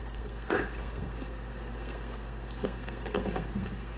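Kit Kat chocolate wafer pieces being bitten and chewed: one sharp snap about half a second in, then a few softer crunches and clicks a little past the middle.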